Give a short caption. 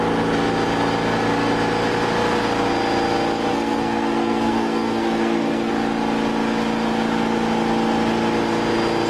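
Pullman-Standard R46 subway train standing in a station with its doors open, its onboard equipment giving a steady hum with several held tones.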